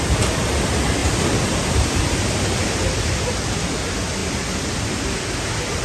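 Steady rushing of a mountain stream cascading down a rocky valley, an even hiss with no break.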